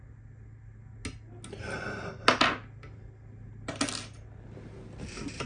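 Small steel lock-picking tools, a pick and a tension wrench, clinking and clattering as they are put down on a wooden desk. There are several sharp metallic knocks, the loudest about two seconds in and another about three and a half seconds in.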